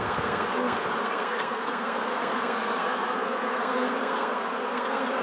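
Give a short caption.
A mass of honeybees from a shipping package buzzing in a steady drone as they are shaken out of their wooden package into a new hive.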